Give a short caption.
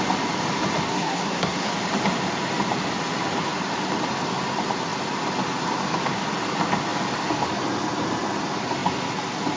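Steady road and tyre noise from a car driving in traffic, heard from inside the car.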